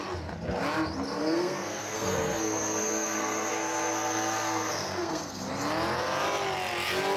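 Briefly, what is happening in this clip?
Supercharged LS V8 in a Holden Commodore held at high revs during a burnout, its note dipping and climbing again several times as the throttle is worked, over the rush of spinning tyres.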